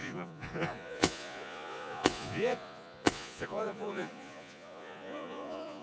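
Three sharp knocks exactly a second apart at a boxing ringside, typical of the timekeeper's ten-second warning that the round is about to end, over voices and commentary.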